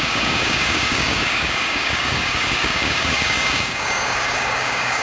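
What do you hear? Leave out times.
A Westinghouse J34 turbojet running at part throttle, pushing a pontoon boat: a loud, steady rushing roar with a high whine held over it.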